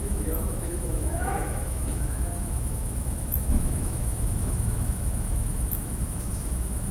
Aškerčeva ulica, Cankarjeva ulica, Maribor, Slovenia - corners for one minute
one minute for this corner: Aškerčeva ulica and Cankarjeva ulica